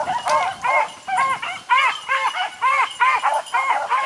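Beagles baying on a rabbit's track: a rapid, unbroken run of short yelping calls, about three or four a second, overlapping at different pitches as more than one hound gives tongue.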